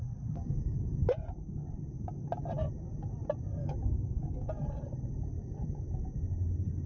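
Crickets chirping steadily over the low rumble of a lit camping gas stove burner, with a few sharp metal clinks and knocks as a frying pan is set down on the stove's pot supports; the loudest clank comes about a second in.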